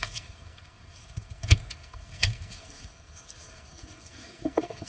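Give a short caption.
Mora 122 carving knife slicing shavings off a basswood blank: many short cutting strokes at an uneven pace, with small gaps between runs of cuts.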